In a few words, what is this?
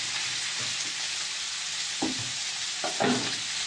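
frying meat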